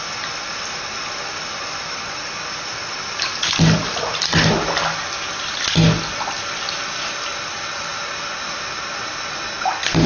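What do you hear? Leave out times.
Bathtub tap running into shallow bath water, a steady splashing hiss.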